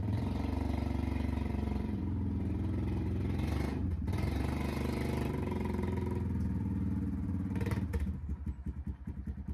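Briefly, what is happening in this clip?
Quad bike engine running and revving up and down as it pulls a round hay bale on a bale carrier, with a few clanks along the way.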